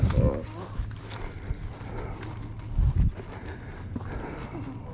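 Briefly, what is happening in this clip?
Footsteps and rustling through dry grass while a large blue catfish is carried along the bank, with a few short low grunts.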